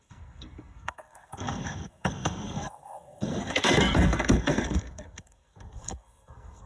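Skateboard wheels rolling over a wooden plank deck, then a short gap and a burst of loud knocks and clatter as the board comes down and bangs on the wood, loudest about three and a half seconds in. The trick is failed: the board ends up tipped over on the deck.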